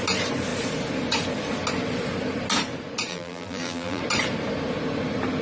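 Metal spatula scraping and clinking against a stainless steel wok as stir-fried pechay and mushrooms are tossed: about six sharp clinks over a steady background noise.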